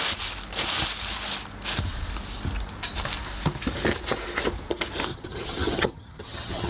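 Tissue paper and packaging crinkling and rustling in irregular bursts as the contents of a cardboard shoebox are handled, with a few light knocks from the box being moved.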